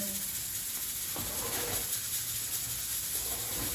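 Minced-meat kefta and chopped onion sizzling steadily in hot oil in a frying pan, with a few short pops.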